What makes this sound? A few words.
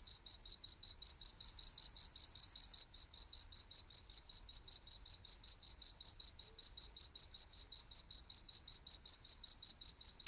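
cricket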